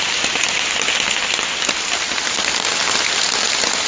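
Heavy rain falling steadily, with many sharp individual drops striking a surface.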